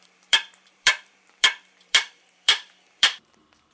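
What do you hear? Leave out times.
Hammer blows in runs of steady, evenly spaced strikes with pauses between them.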